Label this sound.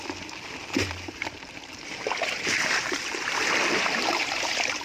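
footsteps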